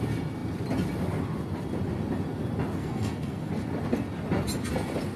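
Train running along the track: a steady low rumble with irregular clattering knocks of the wheels over the rails.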